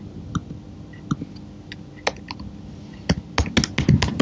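Keystrokes on a computer keyboard: a few scattered clicks, then a quick run of typing over the last second and a half.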